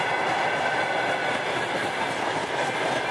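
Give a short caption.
Railway tank cars of a freight train rolling past: a steady rumble of steel wheels on the rails, with clickety-clack over the rail joints and a steady high ringing above it.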